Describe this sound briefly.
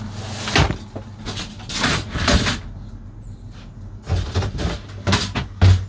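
Irregular knocks, bumps and rustling of stored items being handled and moved about on a wooden shed floor and shelves, with a few sharper knocks standing out.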